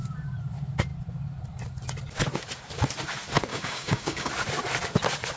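A series of about six sharp knocks or taps over a low steady hum, most of them coming about half a second apart between one and a half and four seconds in.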